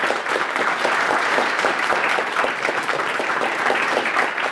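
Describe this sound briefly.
Audience applauding.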